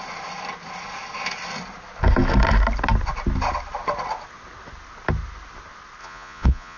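A quick burst of knocks and thumps lasting about two seconds, followed by a single knock and then one sharp knock near the end, over a faint steady hum.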